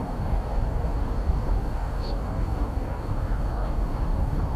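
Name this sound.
ambience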